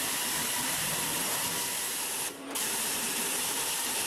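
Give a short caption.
Plasma cutter cutting through sheet steel.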